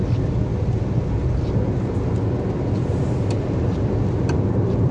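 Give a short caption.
Steady road noise inside a car cabin at highway speed on a wet road: tyre and engine rumble with the hiss of spray, and a few faint ticks scattered through it.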